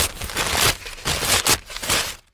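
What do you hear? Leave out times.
Newspaper handled in a series of separate takes: its sheets rustle and crinkle as they are shaken, turned and folded, with short dead-silent gaps between takes.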